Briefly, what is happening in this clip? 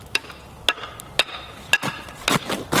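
Homemade wooden pickaxe striking and chipping ice on an asphalt driveway.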